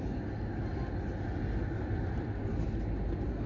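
Steady road and engine noise heard inside the cabin of a moving car.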